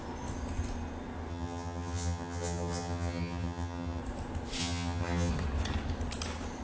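Typing on a computer keyboard: an uneven run of key clicks over a steady low hum.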